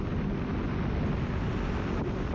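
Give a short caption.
Wind buffeting the microphone of a moving motorcycle, with the Yamaha WR250X's single-cylinder engine droning steadily underneath.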